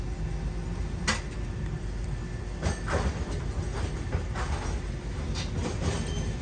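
Nagasaki Electric Tramway streetcar: a steady low rumble with scattered clicks and clunks, the sharpest a single click about a second in and a cluster of knocks about two and a half seconds in.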